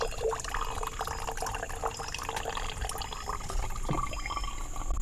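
Water draining out of the bottom of a freshly watered potted Monstera, trickling and dripping irregularly.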